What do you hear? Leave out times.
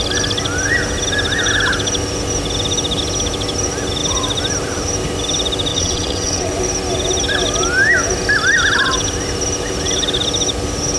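Night chorus of insects.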